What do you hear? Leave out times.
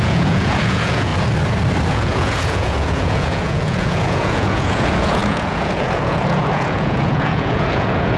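JASDF F-15J fighter's twin jet engines in afterburner during a climb-out, a loud, steady jet roar with deep rumble.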